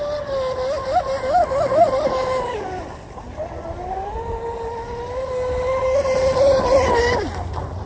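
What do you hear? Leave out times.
RC speedboat's 4,000 kV brushless electric motor running at speed: a high whine that wavers and glides up and down with the throttle over three runs.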